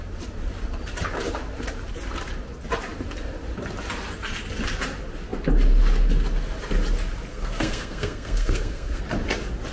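Footsteps and clothing rustle while walking and climbing stairs, with scattered light knocks and one louder thump with a low rumble about five and a half seconds in.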